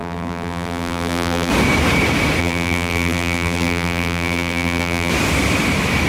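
Shinkansen express passing through the station at speed without stopping. A rushing noise builds over about two seconds, then holds loud and steady with a high, steady whine on top.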